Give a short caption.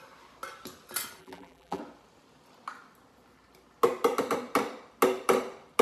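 A large metal can of crushed tomatoes being emptied into a slow cooker.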